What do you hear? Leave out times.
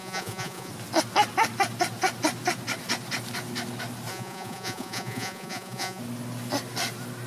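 Pit bull puppy panting in quick runs of breaths.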